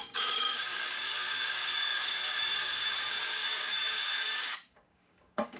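Handheld power tool running steadily for about four and a half seconds while loosening a bolt, then stopping suddenly. A few short metallic clanks follow near the end.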